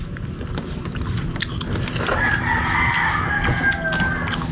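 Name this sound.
rooster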